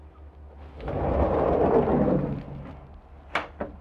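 A wooden RV interior door being moved and latched: a rumble lasting about two seconds, then two sharp clicks of its latch near the end.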